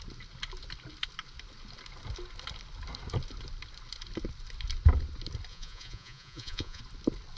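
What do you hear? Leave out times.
Water sloshing and bubbling close to the microphone, with a steady crackle of small clicks throughout.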